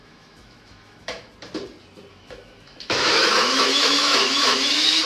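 Electric blender motor running at full speed for about two seconds, its pitch rising slightly, then cutting off suddenly. A few light knocks come before it.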